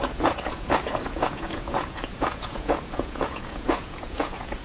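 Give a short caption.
Close-miked eating sounds: repeated crunching bites and chewing of a pan-fried vegetable pancake (buchimgae), irregular throughout.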